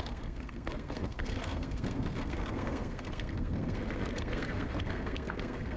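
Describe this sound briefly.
Mountain bike riding downhill on a dirt and gravel trail: a steady rush of wind on the microphone with tyres rolling over the ground, and many small clicks and rattles from the bike and loose stones.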